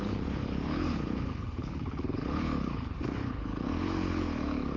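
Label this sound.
motorcycle engine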